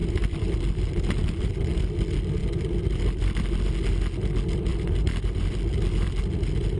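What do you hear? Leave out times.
Wind rushing over the microphone of a handlebar-mounted camera on a road bike at speed: a loud, steady, low rumble.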